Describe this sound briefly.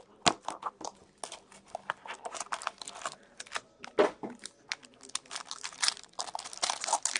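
Hands handling and tearing open a foil trading-card pack and its wrapping: crinkling and tearing, with many small clicks and taps.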